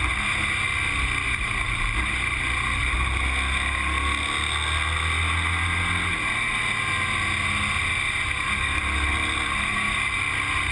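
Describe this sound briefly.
Onboard sound of a road vehicle under way.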